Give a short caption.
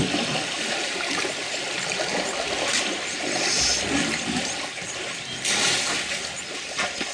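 Water trickling and sloshing as bull African elephants wade in a waterhole and draw water up in their trunks to drink, with a few short, louder splashes through it.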